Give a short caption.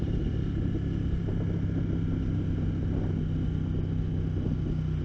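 Ducati Panigale motorcycle engine heard from on board while riding, rising in pitch as it pulls through the gears.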